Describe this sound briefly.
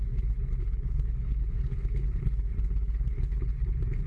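Steady low rumble of a vehicle driving slowly through city traffic, picked up by a camera mounted on its front fender.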